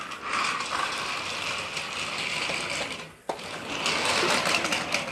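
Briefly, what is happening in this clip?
Small battery-powered motor and plastic gears of a motorized Thomas & Friends toy engine whirring steadily on plastic track.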